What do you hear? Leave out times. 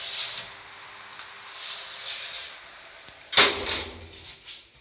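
Automatic sliding doors of a hydraulic lift car closing: two hissing swells as the panels slide.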